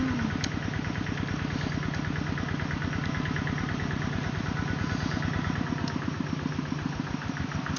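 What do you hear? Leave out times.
A small engine idling steadily with a fast, even pulse.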